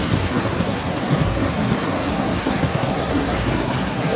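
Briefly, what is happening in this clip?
Ocean surf breaking and washing up a sandy beach in a continuous rush, swelling each time a wave breaks.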